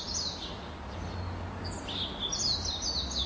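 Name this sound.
bird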